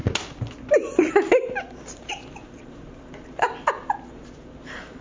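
People laughing and giggling in short bursts, with a few sharp slaps or flicks right at the start.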